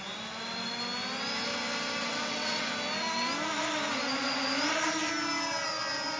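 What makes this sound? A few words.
drone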